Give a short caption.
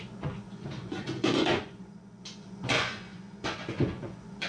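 Kitchen cupboards and drawers being opened and shut while their contents are rummaged through, giving irregular knocks and clattering of pots and utensils. A steady low hum runs underneath.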